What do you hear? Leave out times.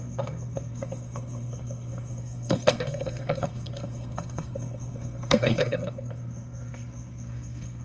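Crickets chirping in a steady, continuous high trill over a low hum, with a handful of sharp clicks and knocks from plastic enclosures and feeding tongs being handled.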